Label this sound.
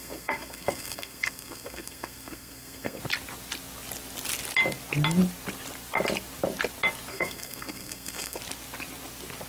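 utensils on plate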